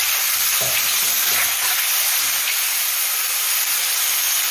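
Boiled macaroni and chopped green onion tops sizzling in hot oil in a frying pan while being stirred with a spatula, with a few short scrapes and taps in the first two seconds or so.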